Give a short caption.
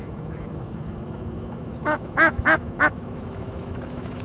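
Mallard duck quacking.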